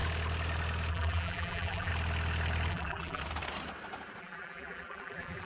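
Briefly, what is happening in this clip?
Engine driving a board edger runs steadily at idle.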